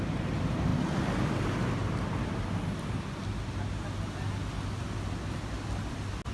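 Road traffic noise, with a vehicle passing in a swell about a second or two in, then a steady rumble until the sound cuts off suddenly near the end.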